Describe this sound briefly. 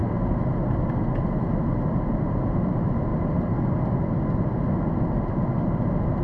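Steady cabin noise inside a Boeing 767-400ER airliner: jet engine and airflow noise as a constant rush with a steady whine on top.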